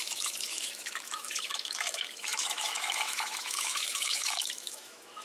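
Water poured from a container into a steel Instant Pot inner pot, splashing onto marinated mutton pieces; the pour tails off and stops about four and a half seconds in.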